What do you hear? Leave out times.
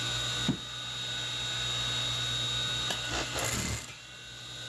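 Electric sewing machine stitching through navy woven fabric.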